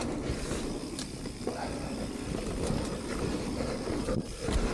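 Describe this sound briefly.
Mountain bike rolling fast down a dirt singletrack.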